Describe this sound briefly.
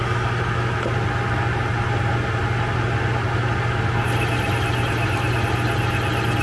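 Metal lathe running, its spindle and chuck turning with a steady hum.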